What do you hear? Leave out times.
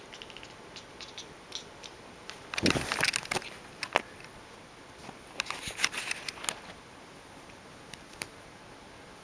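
Handling noise from a handheld camcorder being moved: scattered small clicks.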